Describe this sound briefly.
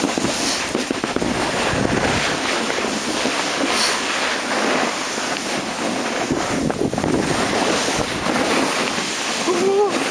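Wind buffeting the microphone, a steady rough rush.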